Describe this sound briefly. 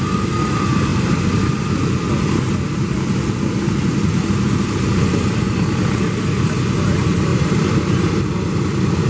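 A Boeing B-17 Flying Fortress taxiing on its four Wright R-1820 Cyclone radial engines: a loud, steady rumble of propeller-driven piston engines.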